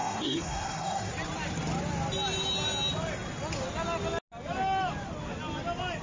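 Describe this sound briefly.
Crowd chatter in a busy street market, with vehicle horns honking.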